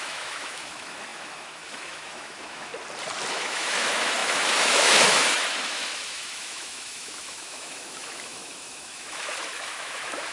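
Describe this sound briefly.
Small waves washing onto a sandy beach.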